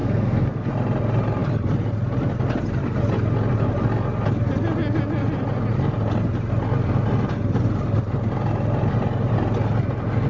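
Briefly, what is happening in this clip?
Small gasoline engine of a Tomorrowland Speedway ride car running steadily under load as the car drives the track: a loud, even low drone with light rattles.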